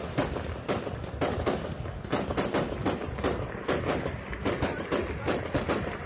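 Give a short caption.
Aerial fireworks going off in quick succession.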